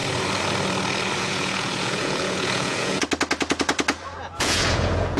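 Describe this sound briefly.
A light military helicopter runs steadily with a droning hum.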